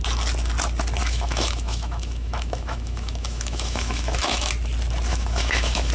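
Clear plastic shrink wrap crinkling and tearing as it is peeled by hand off a Blu-ray case, with scattered crackles and one louder rip about four seconds in.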